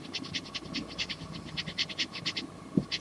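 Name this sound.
marker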